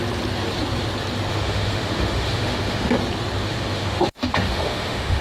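Potato-spinach pakoras deep-frying in hot oil, a quiet steady sizzle. A few sharp clicks come about three seconds in and again just after the sound cuts out for an instant.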